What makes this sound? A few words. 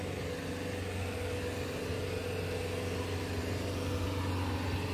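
track loader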